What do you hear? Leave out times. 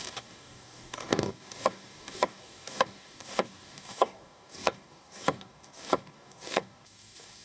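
Sharp wooden knocks.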